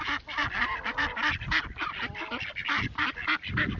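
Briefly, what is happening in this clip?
A flock of domestic ducks quacking and chattering without a break while they feed on scattered grain, their short calls overlapping in a dense, rapid clamour.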